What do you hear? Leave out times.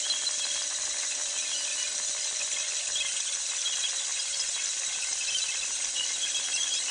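A small power tool running steadily.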